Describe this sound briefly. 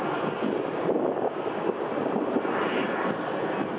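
Distant jet airliner engines at taxi power.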